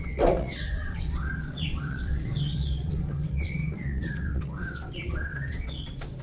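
A single sharp metallic knock about half a second in. After it, a bird chirps repeatedly in short falling calls over a low steady hum, with faint scattered clicks.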